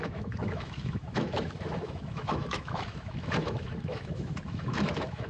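Wind buffeting the microphone in a steady low rumble, with choppy water slapping irregularly against the hull of a small plywood sailing skiff, about once or twice a second.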